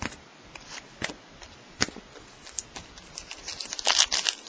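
Football trading cards being handled, making scattered light clicks and snaps, then a short burst of crinkling about four seconds in as a card pack is pulled open.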